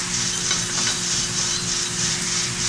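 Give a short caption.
Probat GG150 drum coffee roaster running mid-roast.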